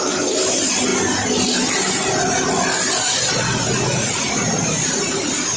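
Pressure washer running steadily, its jet hissing as it sprays snow foam and water over a motorcycle.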